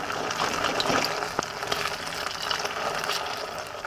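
Sabudana gulab jamun balls deep-frying in hot refined oil in a kadhai: steady sizzling and crackling of the bubbling oil, with a few sharper clicks. It cuts off abruptly near the end.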